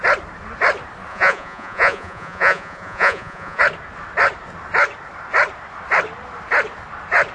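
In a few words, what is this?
dog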